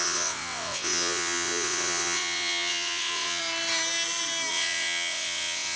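Handheld rotary tool with a cutoff wheel whining at high speed as it cuts through a plastic motorcycle body panel. About half a second in its pitch sags and there is a sharp click, then it comes back up to speed and runs steadily.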